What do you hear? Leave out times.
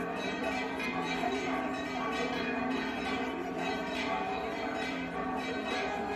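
Church bells ringing in a rapid, continuous peal, many strikes overlapping so the ringing never lets up.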